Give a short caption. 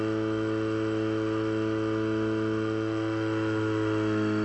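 Electric motor and propeller of an Eagle II RC trainer plane in flight: a loud, steady whine made of several tones at once, heard close up from a camera on the plane.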